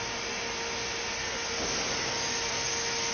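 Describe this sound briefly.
Steady machinery noise in a sheet-metal shop: a constant hum over a loud hiss.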